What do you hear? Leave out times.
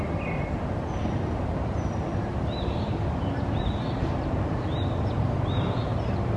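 Outdoor background noise, a steady low rumble, with a bird calling over it.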